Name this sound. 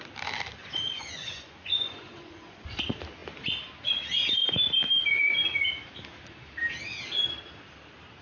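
birds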